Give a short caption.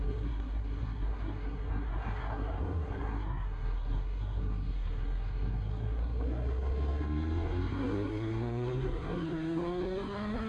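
Suzuki GSX-R 1000 inline-four motorcycle engine, heard from a helmet-mounted camera. It runs steadily.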